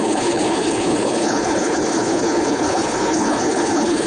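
Small handheld gas torch burning steadily with a rushing hiss, heating a large crimped battery cable lug so the solder flows into it.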